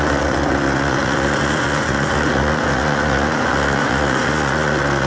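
Motorcycle engine running at a steady cruising speed, with wind rushing over the bike-mounted camera.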